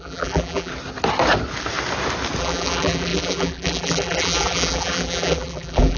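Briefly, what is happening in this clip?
Scissors cutting through packing tape on a cardboard box, with scraping and tearing.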